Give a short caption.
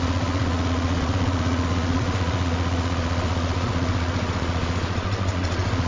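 Fire truck's engine running at idle.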